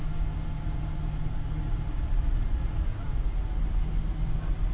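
Steady low rumble of a Volvo single-deck bus's engine heard inside the passenger cabin, with a few faint clicks from the fittings.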